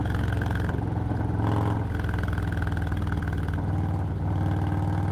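Harley-Davidson Milwaukee-Eight 117 V-twin engine in Stage 2 tune, running steadily while cruising. It is heard from the rider's helmet, with wind rushing past a visor cracked open.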